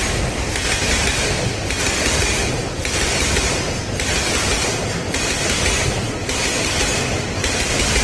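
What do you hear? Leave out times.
Freight train of Taki 1000 tank wagons rolling past at close range.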